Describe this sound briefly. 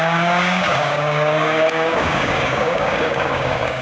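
Subaru WRX S4 rally car's turbocharged flat-four passing at speed on a wet tarmac stage.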